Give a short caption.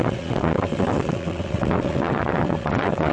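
Wind buffeting the microphone of a moving motorcycle in uneven gusts, over the bike's engine running underneath.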